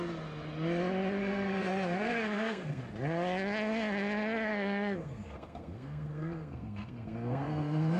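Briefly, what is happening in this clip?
Rally cars at full effort on a loose dirt stage, engines revving high and dropping back repeatedly through gear changes and lifts, with tyres scrabbling on gravel.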